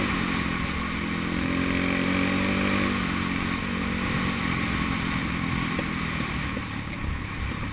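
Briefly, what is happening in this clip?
Pit bike engine running under way on a dirt track, revving up and down.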